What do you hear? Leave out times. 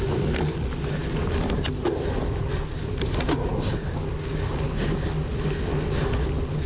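Strong wind buffeting the microphone: a steady, loud low rumble, with a few faint clicks scattered through it.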